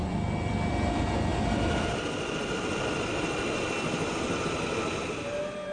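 Helicopter turbine engine running with a steady whine over a low rumble; the rumble eases off about two seconds in.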